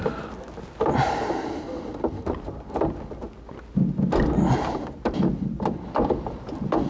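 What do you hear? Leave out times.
Insulated cables being bent and dressed by hand inside a metal distribution board: a string of sharp clicks and knocks with short bursts of rustling as the stiff cores are pushed into place.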